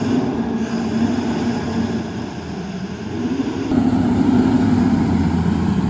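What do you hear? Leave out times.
Diesel engine of a heavily loaded 14-tyre Ashok Leyland truck pulling uphill round a hairpin bend, its note rising and falling.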